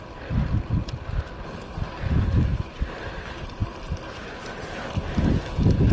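Wind buffeting the microphone of a chest-mounted GoPro on a moving road bike: an irregular low rumble that surges every second or so over a steady rush of air.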